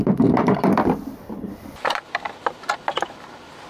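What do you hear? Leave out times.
Chess pieces clicking and knocking against each other and the wooden board as they are picked up by the handful and cleared away.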